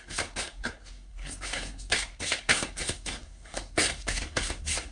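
A deck of fortune-telling cards being shuffled by hand: a quick, irregular run of soft card flicks and slaps.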